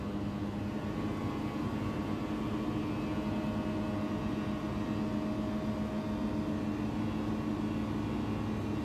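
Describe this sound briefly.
A disc screen for wet raw material running, its rotating disc shafts and drive giving a steady machine hum with a couple of held tones, while a moving-floor feeder pushes wet sawdust onto the discs.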